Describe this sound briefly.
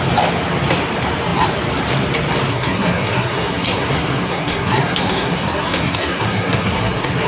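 Scattered small clicks and crackles of eating by hand: cooked river prawns being handled and their shells pulled apart, with chewing, over a steady low hum.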